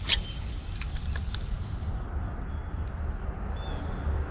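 Wind rumbling on the microphone, with a few light clicks in the first second and a half as a spinning reel is cranked to retrieve a lure.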